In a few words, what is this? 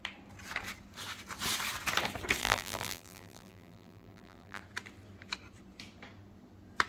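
paper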